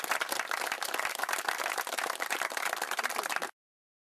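A group of people applauding, a dense patter of many hands clapping that cuts off suddenly near the end.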